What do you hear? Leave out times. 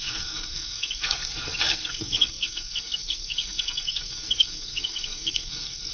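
A duckling peeping over and over in short high chirps, with a thin stream of tap water running into shallow sink water and a few louder splashes as a hand washes the bird.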